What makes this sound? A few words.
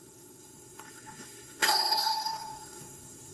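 pressure cooker, mortar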